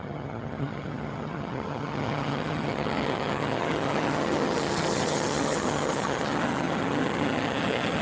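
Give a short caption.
Airbus A321 airliner's jet engines going by on landing.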